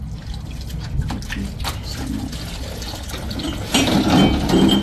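Water running from a kitchen tap into a metal sink while dishes are rinsed, with small knocks of dishes being handled. The handling gets louder about four seconds in.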